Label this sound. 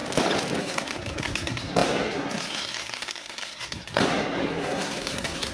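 firework cake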